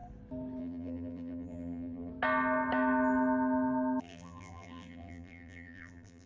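Bell chimes: two strikes about half a second apart ring out over held tones and stop abruptly, followed by a run of quick, repeated falling bird chirps.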